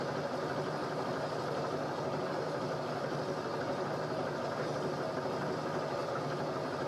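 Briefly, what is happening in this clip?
A motor running steadily: an unchanging mechanical drone with no breaks.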